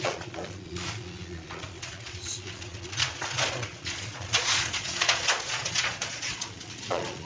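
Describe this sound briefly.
Dry, flaky patisa (soan papdi) strands rustling and crackling as gloved hands pull them apart and toss them, over a steady low hum.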